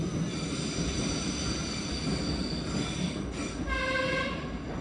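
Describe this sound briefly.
Moscow Metro retro train of old 'Nomernoy'-series cars running, with a steady rumble of wheels on rail.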